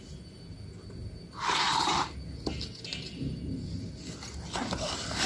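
Pages of a paper picture book being turned by hand: two papery rustles, a short one about one and a half seconds in and a longer one near the end.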